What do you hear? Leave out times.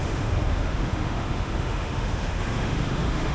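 Street traffic.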